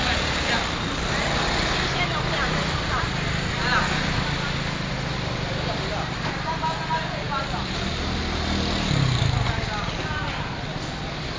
Fude St., Banqiao Dist., New Taipei City - Walking through the traditional market
Walking through the traditional market
Sony PCM D50+ Soundman OKM II
Banqiao District, New Taipei City, Taiwan, 17 June 2012, 07:43